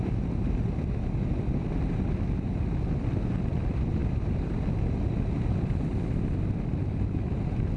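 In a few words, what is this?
motorcycle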